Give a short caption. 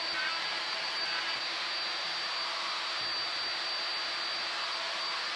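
Electric plunge router with a dust-extraction vacuum running at full speed while cutting around a wooden template: a steady high whine over a rushing hiss.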